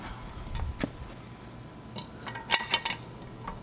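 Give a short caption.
Light clinks and taps of an outboard propeller being fitted by hand onto its splined prop shaft.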